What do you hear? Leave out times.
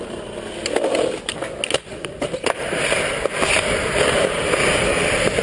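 Skateboard wheels rolling on concrete, broken by sharp clacks and knocks as the board pops, lands and grinds along concrete ledges.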